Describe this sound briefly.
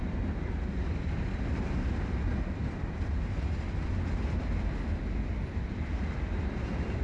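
Diesel freight locomotive approaching and passing.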